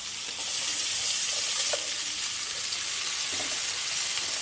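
Hot oil sizzling steadily in a frying pan as handfuls of chopped fresh leafy greens are tossed in on top of frying spices, onion, ginger and garlic.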